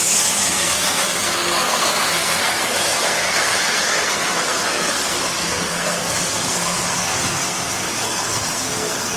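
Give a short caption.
Model railway locomotive of Flying Scotsman running round the layout.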